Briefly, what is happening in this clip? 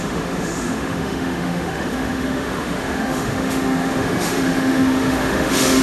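New Jersey Transit passenger train rolling past the platform.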